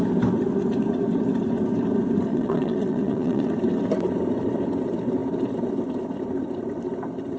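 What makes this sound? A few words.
kitchen noise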